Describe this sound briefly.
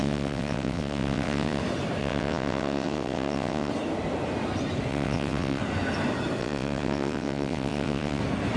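Double-stack intermodal train passing at speed: a steady rumble of steel wheels on rail from the loaded well cars, with occasional wheel clicks over rail joints.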